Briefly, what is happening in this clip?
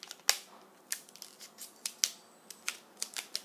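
Black latex modelling balloon being twisted and squeezed between the fingers: irregular rubbery squeaks and sharp clicks, a few of them much louder than the rest.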